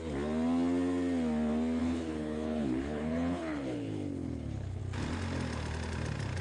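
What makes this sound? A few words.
dirt bike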